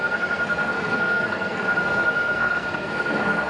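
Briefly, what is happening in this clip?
Garbage truck engine running.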